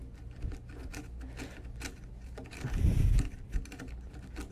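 Quarter-inch chisel picking and scraping loose wood chips out of the bottom of a mortise: a run of small, irregular clicks and scratches, with one louder bump about three seconds in.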